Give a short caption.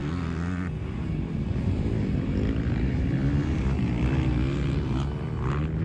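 Motocross dirt bike engines revving hard, their pitch rising and falling over and over as the bikes accelerate and back off through the dirt track's turns.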